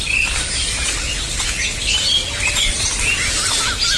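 Several wild birds chirping and calling faintly, short scattered chirps with a wavy warbling trill near the end.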